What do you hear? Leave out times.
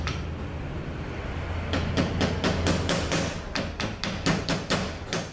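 Light hammer taps on the 48RE transmission valve body, seating the boost tube: a few taps.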